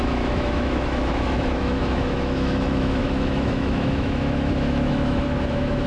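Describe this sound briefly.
Motorcycle engine running steadily while riding along a dirt track, its pitch drifting gently up and down with the throttle, under a constant rush of wind and road noise.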